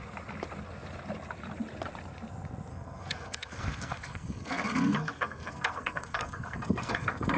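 A large aluminium cooking pot being handled: a quick run of knocks and scraping against the metal starts about three and a half seconds in and is loudest toward the end as the pot is tipped onto a stone hearth. A thin, steady high tone runs underneath.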